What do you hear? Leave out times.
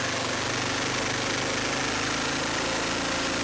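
Trail motorcycle engine running at low revs as it is ridden slowly along a rough lane, its note rising and falling a few times with the throttle.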